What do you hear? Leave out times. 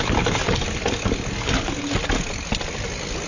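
Mountain bike descending a rough dirt and stone trail: tyres crunching over gravel and rocks, with the bike's chain and frame rattling and knocking over the bumps, over a steady low rumble.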